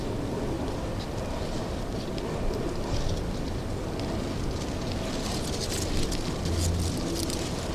Ambit of the Monastery of St. Jilji
Wind in dry leaves in the bus in the middle of the ambit of the Monastery of Dominicans at Old Town.
Prague 5-Old Town, Czech Republic, 14 January 2011, 12:35